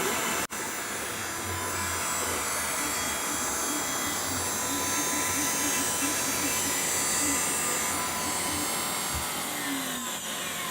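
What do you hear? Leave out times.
CNC router spindle running at about 19,700 RPM with a 3 mm tapered ball-nose bit, milling a finishing pass in extruded polystyrene foam: a steady whine with a hiss.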